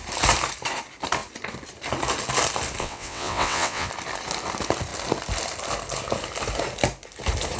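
Crinkling and rustling of a large diamond-painting canvas as it is flexed and rolled up by hand, with small crackles and taps throughout.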